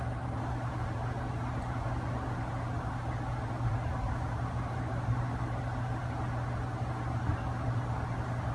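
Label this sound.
hum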